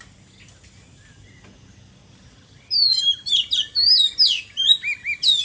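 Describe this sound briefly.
Oriental magpie-robin singing.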